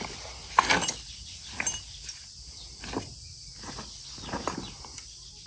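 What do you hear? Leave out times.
Steady high chirring of insects.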